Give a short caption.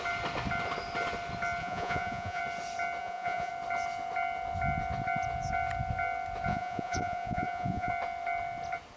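A level-crossing warning bell rings in a steady, regular repeating ding while a two-car JR Oga Line train approaches.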